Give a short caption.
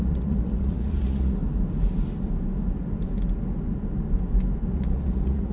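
A car's engine and tyres heard from inside the cabin while driving at steady speed: a low, even rumble, with a few faint clicks and light knocks.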